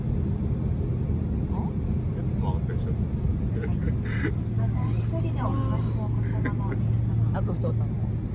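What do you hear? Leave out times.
Steady low rumble of a jet airliner's cabin while the plane moves on the ground.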